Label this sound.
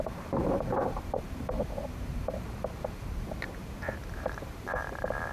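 fishing reel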